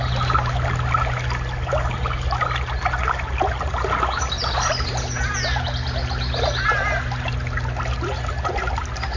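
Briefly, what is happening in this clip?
Water splashing and trickling as Humboldt penguins swim and dive in a pool, with many small splashes over a steady low hum.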